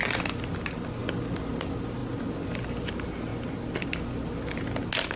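Small clear plastic bag crinkling with faint ticks as fingers work it open, with one sharper click a little before the end.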